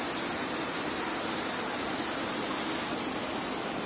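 Fast-flowing floodwater rushing down a street, a steady, unbroken rush of water noise.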